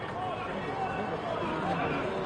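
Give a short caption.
Several men's voices shouting and calling out over one another as rugby players set up a lineout; the lineout calls come just before the throw.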